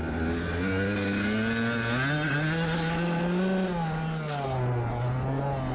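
Dirt bike engine heard from on board, revving up as the bike accelerates: the pitch climbs for nearly four seconds, drops as the throttle eases about four seconds in, then climbs again.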